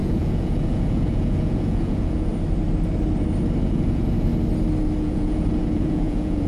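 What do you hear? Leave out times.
Alexander Dennis Enviro 200 MMC single-deck bus heard from inside the passenger cabin while it drives: the diesel engine runs under steady road and body noise. The engine note shifts a little in pitch as the bus changes speed.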